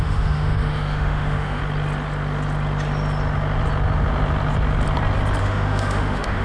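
A car engine idling steadily, a low even hum that holds its pitch.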